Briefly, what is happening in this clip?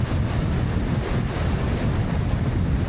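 Wind rushing over the microphone of an action camera mounted on the outside of a car at speed, with tyre and road noise beneath: a steady, loud, deep rumble with a faint high whistle on top.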